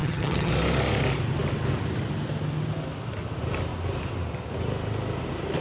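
Motor vehicle engine running steadily in road noise, swelling louder for about a second near the start.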